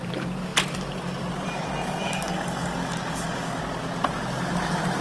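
Toyota Land Cruiser 4x4's engine running steadily under load as it crawls through deep mud, getting gradually louder as it comes closer. A sharp click about half a second in.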